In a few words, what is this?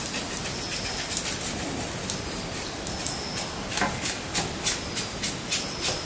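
laptop cover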